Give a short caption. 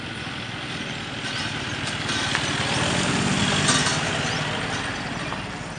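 Pickup truck driving past close by on a dirt road.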